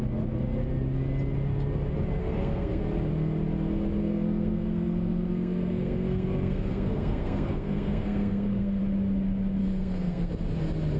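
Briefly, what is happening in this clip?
1992 Nissan Sentra SE-R's 2.0-litre four-cylinder engine under hard track driving, heard from inside the cabin.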